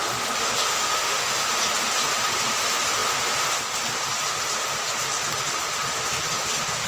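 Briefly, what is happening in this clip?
Steady hiss of running water that hardly changes throughout.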